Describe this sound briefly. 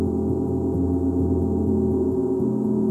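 Gong played continuously: a sustained wash of many overlapping low tones with no separate strikes standing out, swelling and easing in slow waves.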